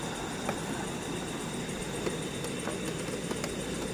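Steady rush of fast-flowing river water beneath a bamboo footbridge, with a thin steady high tone above it and a few faint clicks scattered through.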